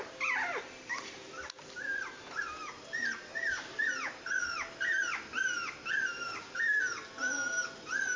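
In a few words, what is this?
puppy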